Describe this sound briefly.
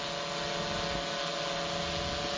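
Quadcopter's electric motors and propellers whining.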